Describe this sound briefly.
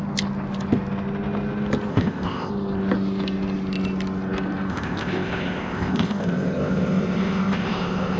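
Motorboat engine running steadily on the water.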